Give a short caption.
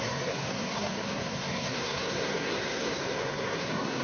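Several demolition derby cars' engines revving hard together, their pitch repeatedly climbing and falling as the cars accelerate and back off around the arena.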